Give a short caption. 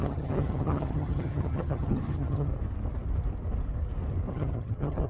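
Strong gale-force wind buffeting the microphone, a loud, gusting low rumble.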